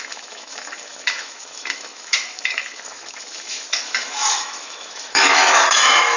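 Metal spatula scraping and tapping against a metal kadai as vegetables simmering in a little liquid are stirred, over a faint sizzle. About five seconds in, a knock as a steel plate goes on as a lid, followed by a louder sizzling hiss for over a second.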